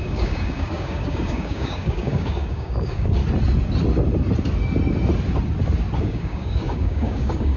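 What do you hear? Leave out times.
New York City subway trains running close by on a steel track structure: a continuous heavy rumble of wheels on rail, with clicking over the rail joints and faint, thin wheel squeal at times.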